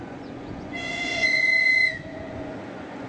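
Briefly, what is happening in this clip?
An electric locomotive hauling a passenger train approaches with a steady rumble.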